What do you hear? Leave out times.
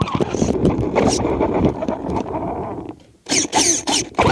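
Onboard sound of a brushless Traxxas Rustler RC truck. A few knocks and one heavy thump come first.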